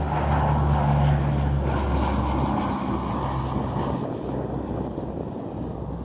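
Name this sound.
turboprop aircraft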